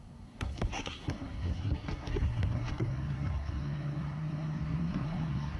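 Thunderstorm: a close thunderclap breaks in sharply about half a second in, crackling in several sharp cracks over the next two seconds, then settles into a low steady rumble over falling rain.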